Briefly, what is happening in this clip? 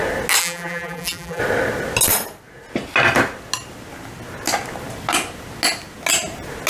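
Metal spoon clinking and scraping against a glass measuring jug as sticky sourdough is scooped out.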